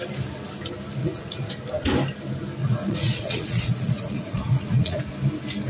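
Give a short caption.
Vegetable fritters frying in a pan of hot oil.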